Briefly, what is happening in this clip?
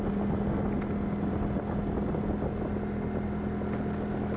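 Motorcycle engine running at a steady cruising speed on the move: an even hum that holds one pitch, over road and wind noise.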